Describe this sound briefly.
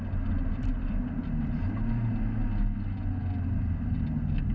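Race-prepared Neon's four-cylinder engine heard from inside the cabin, running at fairly steady, moderate revs that drift gently up and down, with scattered clicks and rattles.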